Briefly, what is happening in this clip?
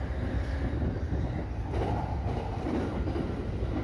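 JR East E233-series electric train running at speed, heard from the driver's cab: a steady rumble of wheels on rail, with a few sharp wheel clacks over the rails.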